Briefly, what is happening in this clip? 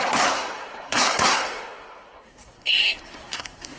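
Handgun fired in rapid strings and pairs of shots, each shot with a short echo. A long fast string opens.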